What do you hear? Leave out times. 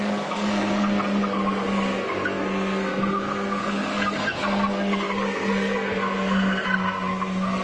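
Car doing donuts on paving stones, its tyres squealing and skidding continuously while its engine holds a steady high drone under load.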